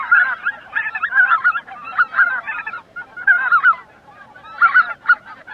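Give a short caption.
A flock of greylag geese honking, many calls overlapping.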